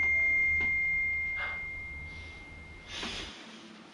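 A single high, bell-like ding that rings on as one clear tone and fades away over about three seconds, with a low hum beneath it that cuts off near the end.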